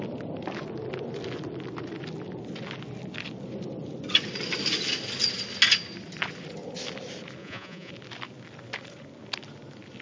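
Low roar of an F/A-18 fighter jet flying away, fading steadily, with scattered clicks. About halfway through comes a short burst of rustling and knocks from the handheld camera being swung about.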